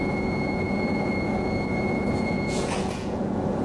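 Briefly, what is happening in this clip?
Inside the carriage of an X10 electric commuter train.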